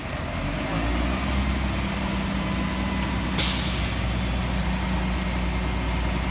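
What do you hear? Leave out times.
Old Mack rear-load garbage truck's diesel engine running steadily while the Leach body's cart tipper is worked.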